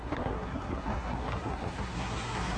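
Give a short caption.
A 1998 Corvette's 5.7-litre V8 drones steadily at cruising speed, heard from inside the car with road and wind noise.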